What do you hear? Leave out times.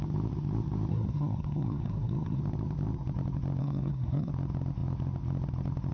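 The Nissan Skyline R33 GT-R's built 2.8-litre RB26 straight-six.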